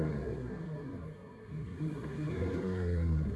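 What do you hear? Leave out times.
BMW E46 320d's four-cylinder turbodiesel through a straight-pipe exhaust, revved again and again while standing.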